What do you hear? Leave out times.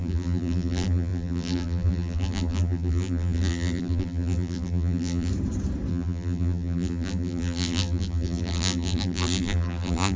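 Crafting handling noise.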